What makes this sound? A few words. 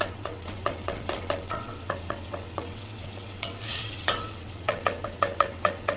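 stirring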